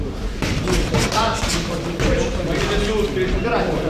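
Boxing gloves landing punches in sparring: sharp thuds about half a second in, two close together just after a second, and another a little after two seconds.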